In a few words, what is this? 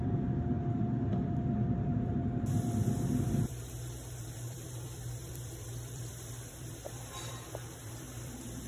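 frying vegetables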